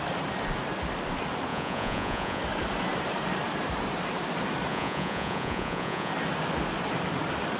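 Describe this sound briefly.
Shallow mountain river rushing over rocks in small rapids.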